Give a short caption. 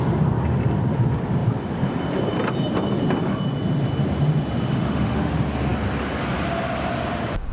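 Siemens Combino low-floor tram running along street rails into a stop and passing close by: a steady low rumble of the tram over the track amid street traffic.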